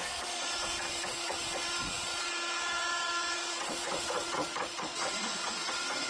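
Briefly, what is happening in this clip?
Wooden mallets striking steel carving chisels into walnut in quick, irregular taps, with more than one carver working at once.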